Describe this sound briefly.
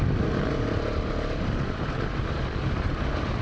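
Single-cylinder dual-sport motorcycle engine running under way.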